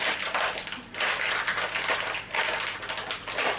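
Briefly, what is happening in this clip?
Cardboard cake-mix box being torn open and the inner pouch of sponge mix crinkling and rustling as it is pulled out and struggled with, a dense run of irregular crackles and rips.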